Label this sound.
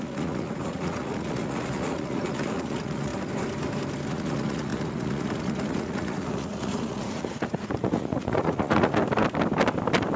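vehicle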